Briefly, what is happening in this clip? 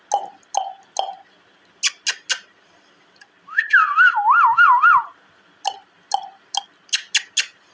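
Rose-ringed parakeet whistling in short bursts of quick, wavering notes that go up and down, with sharp clicks between the bursts.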